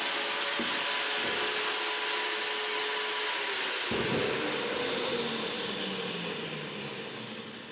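An electric motor running steadily with a whine and hiss, shifting about halfway through and then winding down, fading over the last few seconds.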